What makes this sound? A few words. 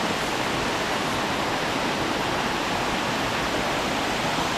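waterfall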